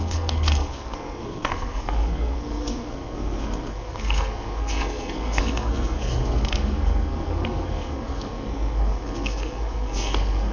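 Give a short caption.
Glossy comic book pages being turned by hand: repeated short paper flicks and rustles, over a steady low hum.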